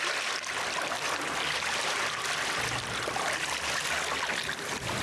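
Seawater rushing and splashing along the boat's side around a sailfish held by its bill at the surface before release. A low rumble joins about three seconds in.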